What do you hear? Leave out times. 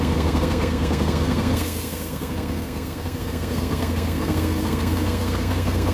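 Honda TMX motorcycle's single-cylinder four-stroke engine idling steadily, running again after a roadside repair.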